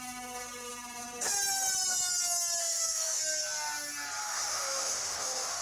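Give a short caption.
Long rocket balloon squealing as air rushes out through its neck.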